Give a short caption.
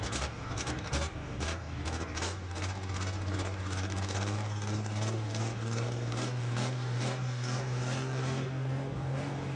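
Pro Stock pulling tractor's turbocharged diesel engine heard up close: running at low speed with a fast, rhythmic clatter while the revs slowly build.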